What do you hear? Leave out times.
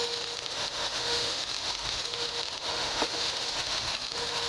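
A PowerForce upright bagless vacuum running steadily on carpet with a high motor whine, crackling as it sucks up scattered bits of paper confetti and debris.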